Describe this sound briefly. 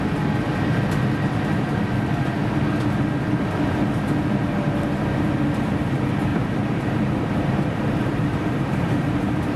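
Cabin noise inside an Airbus A350 in flight on approach: a steady low rumble of its Rolls-Royce Trent XWB engines and airflow past the fuselage, with a couple of faint clicks.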